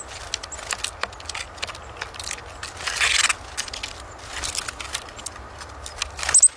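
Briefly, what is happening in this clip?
Small birds tapping and scraping on a wooden feeder strewn with sunflower seeds.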